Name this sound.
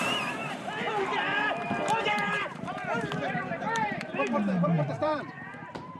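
starting gate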